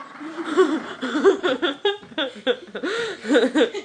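High-pitched giggling: a quick run of short laughs that rise and fall, one after another.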